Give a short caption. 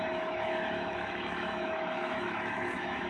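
Mobile boat hoist's engine running steadily under load as its slings lift a sailboat out of the water, with a steady high whine.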